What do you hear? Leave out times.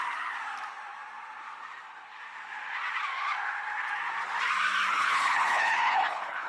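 A BMW doing donuts: its tyres squeal continuously while the engine revs beneath, its pitch rising and falling.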